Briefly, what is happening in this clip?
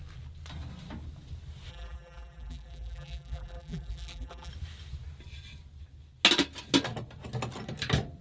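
Occasional clinks of tea glasses, saucers and dishes, with a few short, sharp clicks, over a low, steady hum.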